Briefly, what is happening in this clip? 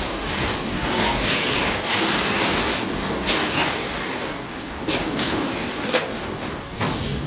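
Freight train wagons loaded with shipping containers rolling past at close range. There is a steady rumble of steel wheels on rail, with a continual clatter of clicks and knocks as wheels pass over rail joints.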